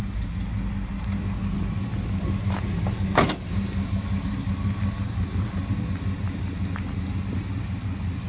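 1983 Dodge Power Ram's V8 engine idling steadily, with a single sharp knock about three and a half seconds in.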